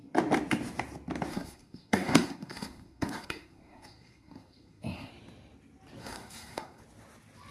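Scattered knocks and clicks of hands handling a blue plastic electric sprayer tank and working at the cover on its top; no pump motor is running.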